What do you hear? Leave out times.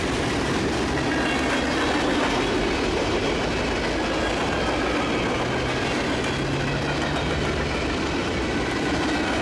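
Freight train cars rolling past, wheels clacking over the rail joints in a steady run, with a faint high wheel squeal wavering above it.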